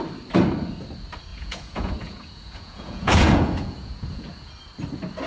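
Scattered knocks and thuds, with one loud bang about three seconds in.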